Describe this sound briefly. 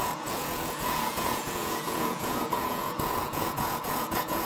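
A hand-held turning tool cutting a spinning multicoloured glued-up wooden blank on a wood lathe: a continuous rough scraping, peppered with rapid short ticks, over a steady whine from the running lathe.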